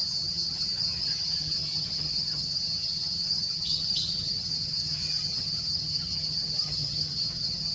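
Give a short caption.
Steady, high-pitched insect chorus over a low background rumble, with a few short chirps.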